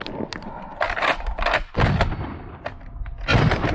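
Two shotgun shots about a second and a half apart, each a sharp report with a short echo, with several fainter sharp clicks before and between them.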